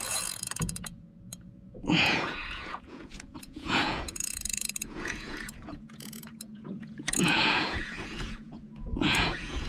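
An angler breathing hard in separate heavy breaths every second or two while fighting a fish hooked on a vibe lure, with the faint mechanical sound of a fishing reel being wound.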